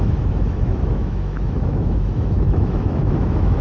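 Strong wind buffeting the microphone as a heavy, steady rumble, over the wash of a rough sea churning and breaking against a stone sea wall.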